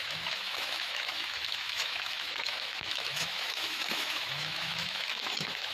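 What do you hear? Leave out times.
Light rain pattering steadily as a fine crackling hiss, with small scratches and clicks from a knife digging in the earth around a buried clay jar.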